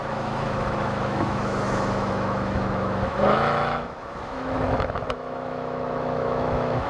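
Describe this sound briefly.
Mercedes-Benz CL63 AMG's naturally aspirated V8 on its stock exhaust, heard from inside the cabin under hard acceleration.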